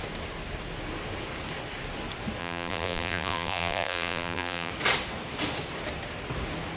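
Wooden hive box being handled: several short scrapes and clicks, bunched from about two and a half seconds in, as the wooden lid is pressed and shifted into place on the box.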